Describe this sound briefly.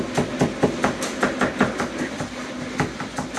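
Kitchen knife chopping a red chilli on a plastic chopping board: a run of quick, uneven taps of the blade on the board.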